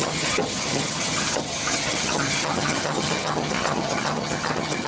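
Radiator circumferential seam welding machine running a dry cycle without a weld: the turntable fixture turns with a steady hiss and rapid, irregular clicks and rattles.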